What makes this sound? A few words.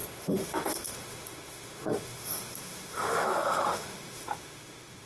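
clicks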